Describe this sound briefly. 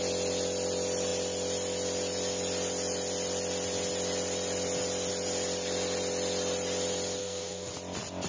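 Gravity-feed spray gun hissing steadily as it sprays paint onto a brake caliper, over a steady motor hum.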